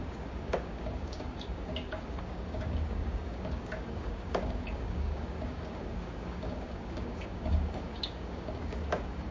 Soundscapes > Nature
Guatapé gotera
This was recorded with my IPhone on a rainy night in a small town near Medellin, Colombia.